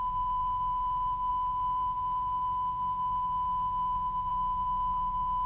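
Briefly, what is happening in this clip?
Steady 1 kHz test tone, a single unwavering beep, with a faint low hum beneath it.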